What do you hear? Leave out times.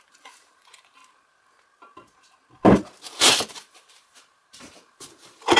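Aluminium machine parts lifted out of foam packing and set down, in a dozen or so separate knocks and clinks of metal, with the crinkle of bubble wrap and plastic wrapping between them.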